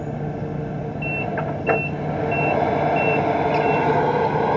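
Reverse-warning beeper on a Tamiya Scania R620 RC truck sounding as the truck backs up: five short, high beeps, about one every two-thirds of a second. They play over a steady running noise that gets louder near the end, with a couple of faint clicks in between.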